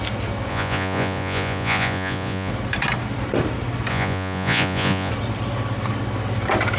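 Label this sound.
butane torch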